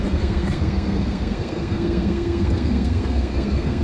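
Truck engine and road noise heard from inside the cab while driving: a steady low rumble with a faint engine hum over it.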